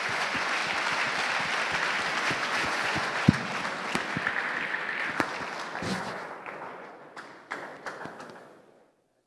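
Audience applause, steady for about seven seconds, then thinning out and dying away.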